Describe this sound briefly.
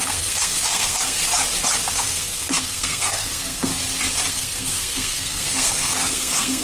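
Red chilli pickle masala frying in oil in a pan, sizzling steadily, while a spatula scrapes and stirs it.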